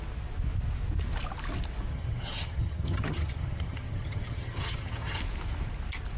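Handling noise in a small fishing boat: a steady low wind rumble on the microphone, with a few short scrapes and one sharp click near the end as the angler works a spinning rod and reel.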